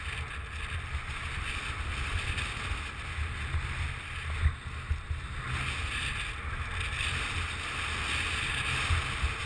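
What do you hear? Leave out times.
Wind rushing over an action camera's microphone on a fast downhill run, mixed with the steady hiss and scrape of edges sliding over packed, groomed snow. It swells and eases with speed and turns, with a few sharp knocks.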